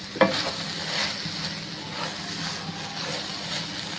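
Grated carrots cooking in ghee in a metal pan, with a steady low hum and faint hiss. A wooden spoon knocks on the pan about half a second in and again near the end as stirring starts.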